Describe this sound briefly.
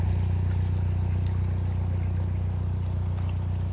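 Narrowboat engine running with a steady low drone as the boat moves away along the canal, slowly fading.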